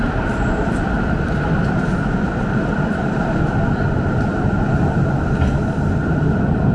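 Steady rumble of a moving train, with a steady high whine over it.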